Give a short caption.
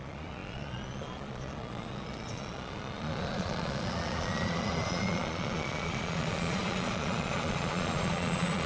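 Kawasaki BK117 helicopter's twin turbine engines spooling up on the pad: a whine rises steadily in pitch while the sound grows louder.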